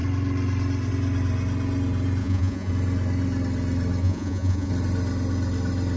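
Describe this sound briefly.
Marina Systems Grinder Zero mulching lawn mower running steadily under its Honda GCVx 200 single-cylinder four-stroke engine while it mows wet grass. It holds an even, fixed engine speed throughout.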